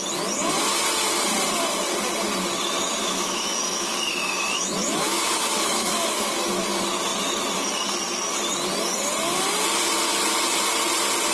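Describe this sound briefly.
Supercharged Jeep Wrangler JK 3.6 L Pentastar V6 being revved.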